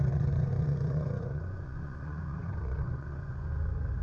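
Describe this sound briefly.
Jet ski engine running at speed through the water.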